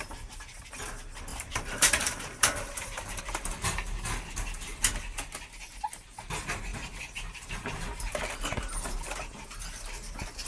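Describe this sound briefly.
A Chihuahua puppy and dogs at a wire pet cage: irregular clicks, rattles and scratching from paws and handling against the wire, with occasional small dog whimpers.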